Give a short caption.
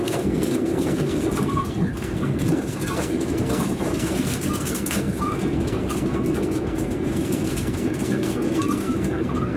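Steady rumble of a passenger train running at speed, heard inside the carriage, with faint scattered clicks and creaks.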